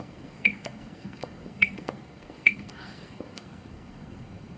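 Fluke 12 multimeter's front-panel buttons pressed four times, each press a sharp click with a brief high beep, with fainter clicks between. The buttons are stiff from dirt between the switch contacts and have to be pressed hard to change between capacitance and resistance.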